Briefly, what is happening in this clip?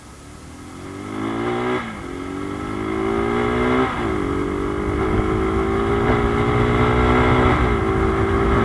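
Rusi Gamma 200 motorcycle engine and exhaust accelerating hard from a standstill.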